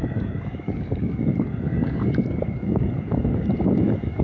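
Bow-mounted electric trolling motor pushing a kayak: a steady high whine that wavers slightly in pitch, over choppy water splashing along the hull and wind buffeting the microphone.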